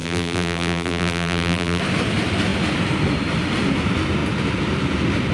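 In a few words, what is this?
freight train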